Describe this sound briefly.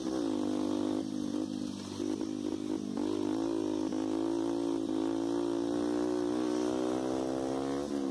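A 125 cc dirt bike's engine running hard while riding, heard from on the bike.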